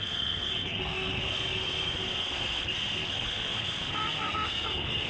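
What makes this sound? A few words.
motorcycles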